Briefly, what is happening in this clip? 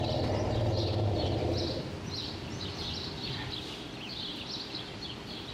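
Birds chirping steadily in short, high calls.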